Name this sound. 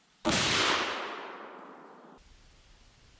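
rifle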